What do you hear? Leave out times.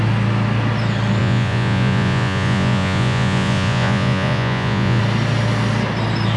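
Hitachi Zaxis 170W wheeled excavator's diesel engine running steadily under working load as the boom and bucket move, a constant low engine hum with hydraulic working noise.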